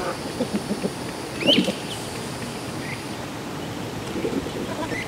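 A few faint short bird calls, with one louder call about two seconds in, over a faint steady high-pitched tone that stops a little past halfway.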